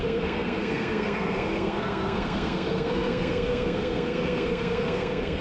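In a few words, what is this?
go-kart engine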